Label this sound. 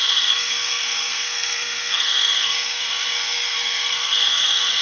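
hair dryer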